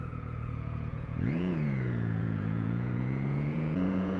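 Motorcycle engine heard from the rider's seat: running steadily, then about a second and a half in the rider opens the throttle and the note rises sharply, eases back and holds steady under acceleration, stepping up a little near the end.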